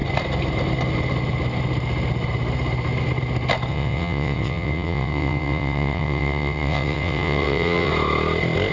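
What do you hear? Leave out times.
Honda XR/CRF100 minibike's small single-cylinder four-stroke engine, heard close up from the bike, running at steady high revs with several sharp drops in pitch as it is shifted and backed off.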